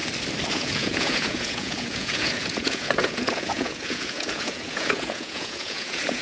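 Mountain bike riding over a dirt trail: a steady crackling rush of knobby tyres on the ground, dotted with many small clicks and rattles from the bike.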